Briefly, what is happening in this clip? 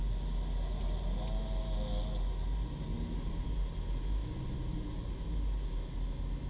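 Lamborghini Huracán's V10 engine idling, heard from inside the cabin as a loud, steady drone, with a few brief rises and falls in pitch.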